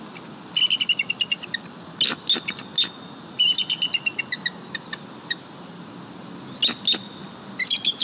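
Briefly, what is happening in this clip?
Adult bald eagle calling.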